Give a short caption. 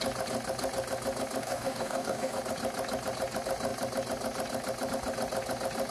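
Jensen 50 toy steam engine running steadily under steam at about 7.5 psi, a fast, even mechanical clatter from the reciprocating engine.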